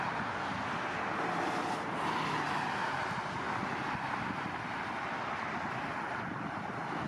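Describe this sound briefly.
Motorway traffic: heavy lorries and cars passing at speed, a steady rush of tyre and engine noise.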